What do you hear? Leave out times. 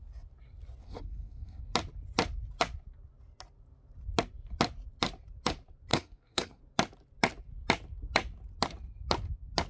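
Hammer blows on a wooden pallet.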